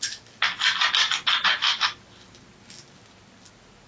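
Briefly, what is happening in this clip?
Steel threaded bolt being pushed and twisted through the hub of a hook-and-loop sanding backing pad: a quick run of dry scratches as the threads rasp against the hub.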